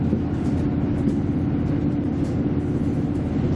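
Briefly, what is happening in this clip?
Cabin noise of a V/Line Vlocity diesel railcar running at speed: a steady low rumble of engine and wheels on rail.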